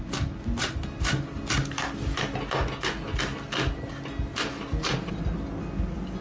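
Kitchen knife slicing green bell pepper on a wooden cutting board: a string of sharp knocks, about two or three a second, that stops about five seconds in.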